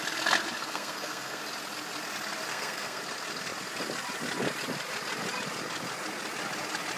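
Crawler bulldozer's diesel engine idling steadily, with a sharp knock about half a second in and a few louder bumps around four and a half seconds in.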